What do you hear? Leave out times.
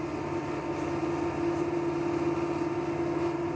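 Caterpillar 420E backhoe loader's diesel engine running under load as the backhoe arm digs and swings.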